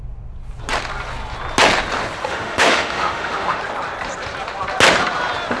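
Street-clash explosions: four loud, sharp bangs, the first three about a second apart and the last near the end, over the din of a shouting crowd. A low train rumble is heard for the first moment before it cuts off.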